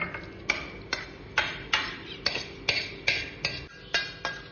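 A spoon scraping chutney out of a pan: quick, repeated scrapes and taps, about two or three a second, that stop shortly before the end.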